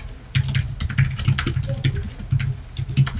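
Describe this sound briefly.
Typing on a computer keyboard: a quick, uneven run of keystrokes.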